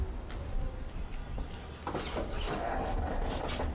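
Light footsteps and small clicks on a tiled floor, then from about two seconds in a door being handled and opened, with cloth rustling.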